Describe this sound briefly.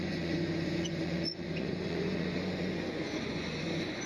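Heavy diesel earthmoving machinery running steadily, with a rattling metallic clatter.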